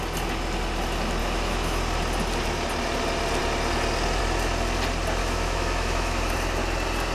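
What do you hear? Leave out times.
A vehicle engine running steadily, with a few knocks in the first part.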